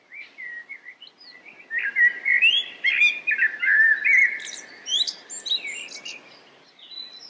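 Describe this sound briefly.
Birds singing in separate phrases, one after another.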